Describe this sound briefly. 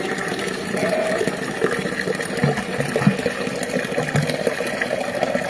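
Spring water running and splashing steadily from the outlet of a stone water channel.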